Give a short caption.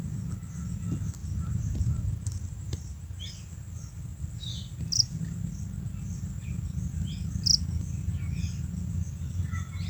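Scattered soft, short chirps and ticks.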